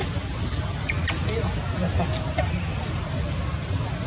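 A few short, high-pitched squeaks from a baby macaque, the loudest two close together about a second in, over a steady low rumble.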